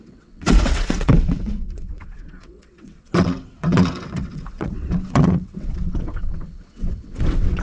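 Knocks, thumps and clatter of fishing gear being handled in a small boat, with a storage lid banging shut. There is a string of separate hard knocks, bunched about a second in and again in the middle.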